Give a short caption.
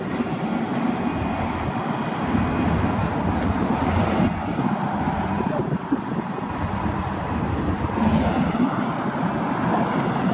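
KiwiRail DFT-class diesel-electric locomotive rolling slowly past at close range, its engine running steadily throughout.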